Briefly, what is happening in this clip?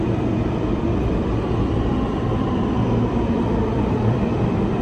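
New York City subway train running on the tracks through an underground station: a steady rumble with faint whines gliding slowly down in pitch.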